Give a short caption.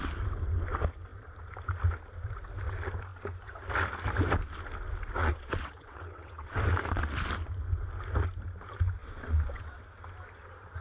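Water splashing and sloshing against a camera mounted on the nose of a longboard surfboard as the surfer paddles through whitewater. Irregular sharp splashes come over a steady low rumble.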